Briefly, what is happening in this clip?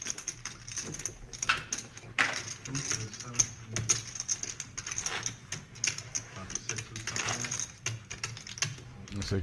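Poker chips clicking in frequent, irregular short clicks as players riffle and handle their stacks, with low voices in the background.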